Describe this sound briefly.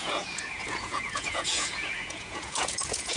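A Shar Pei puppy and an adult Shar Pei play-fighting: irregular scuffles and taps, with dog panting and small dog noises.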